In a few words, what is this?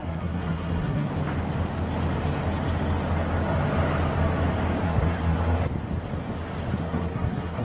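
diesel locomotive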